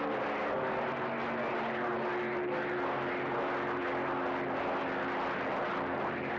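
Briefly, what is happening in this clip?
CB radio receiving long-distance skip.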